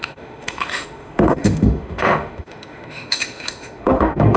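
Semi-automatic pistol being field-stripped by hand: a series of sharp metal clicks and clacks as the slide, recoil spring and guide rod, and barrel come apart and are set down on a wooden table, loudest in a quick cluster near the end.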